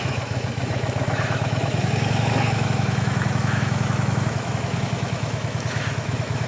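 Harley-Davidson Street Glide Special's V-twin engine running at low speed as the bike rolls through a slow turn. It swells a little about two seconds in and eases back about halfway through.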